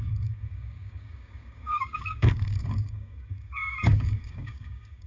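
Steady low engine and road rumble of a car, with two short car-horn honks about two seconds apart. Each honk is followed by a sharp thud, and these thuds are the loudest sounds.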